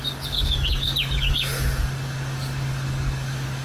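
A bird chirping in a quick run of short, high notes for about the first second and a half, over a steady low hum.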